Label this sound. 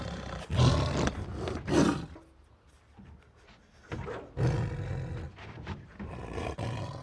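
tiger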